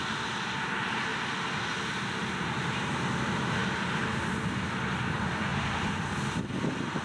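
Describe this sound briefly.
Claas Lexion 600 Terra Trac combine harvester running steadily as it harvests oilseed rape: a dense, loud machine roar with a few steady whining tones.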